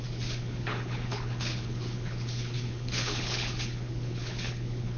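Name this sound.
food scraping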